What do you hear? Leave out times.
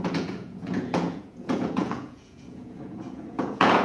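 Indistinct speech broken by knocks.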